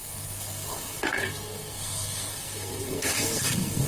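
Stainless-steel slotted spoon clinking and scraping against a steel kadai as fried flour chips are scooped out of hot oil, with a sharp clink about a second in and a cluster of clinks near the end. Under it the oil sizzles faintly: the bubbling has mostly died down, the sign that the chips are crisp and done.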